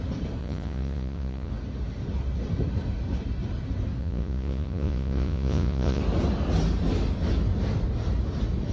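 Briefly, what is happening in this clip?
CSX freight train's container flatcars rolling past: a steady rumble of steel wheels on rail.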